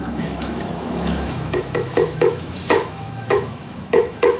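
Young macaque chewing a soft sweet bun, with wet mouth clicks. The clicks start about two seconds in and come a few times a second, unevenly spaced.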